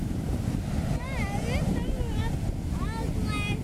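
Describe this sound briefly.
Ocean surf breaking and washing up the beach, a steady loud rush with wind buffeting the microphone.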